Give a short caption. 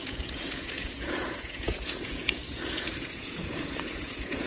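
Bicycle rolling over a rough road surface: faint tyre noise with scattered small ticks and rattles from the bike.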